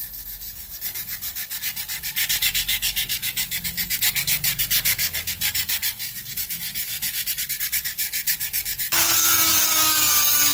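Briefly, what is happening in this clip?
Sanding on a plastic scale-model car body.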